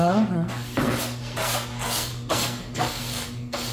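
Broom bristles sweeping a hard wood-look floor: a series of about six brisk, hissing strokes.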